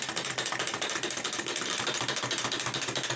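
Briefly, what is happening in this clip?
Clockwork motor of a tin wind-up trotting race horse toy running, a rapid, steady whirring and clicking of gears as the horse trots along pulling its sulky.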